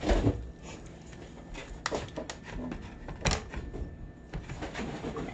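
Foil wrapper crinkling and crackling as it is peeled off a block of cream cheese, in scattered sharp crackles with the loudest about three and a half seconds in.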